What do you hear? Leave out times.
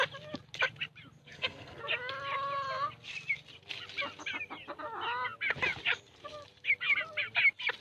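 Chickens clucking and calling, with fast runs of clucks and drawn-out squawks.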